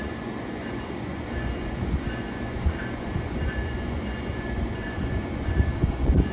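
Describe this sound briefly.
Amtrak passenger train's stainless-steel Amfleet coaches rolling past close by.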